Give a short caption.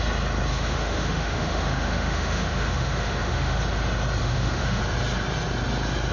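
Airbus EC135 T2+ helicopter with twin Turboméca Arrius 2B2 turboshaft engines running at take-off power, its rotor turning, before it lifts off.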